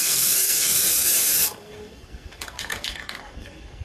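A loud, steady hiss that cuts off abruptly just under two seconds in, followed by a few faint clicks.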